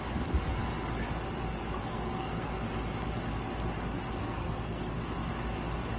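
Steady rushing water over a low, even engine hum, with a single knock just under half a second in.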